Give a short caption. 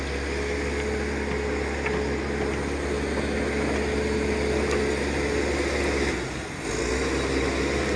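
Diesel engine of heavy logging machinery running steadily with a constant low hum.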